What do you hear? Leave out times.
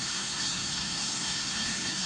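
Steady whirring rush of a stationary bicycle ergometer, its brake drum spun by the chain as the rider pedals hard.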